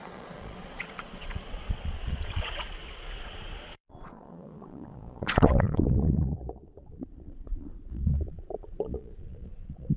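Stream water rushing steadily, then, after a sudden break, a loud splash in the water about five and a half seconds in, followed by sloshing and scattered knocks in shallow water.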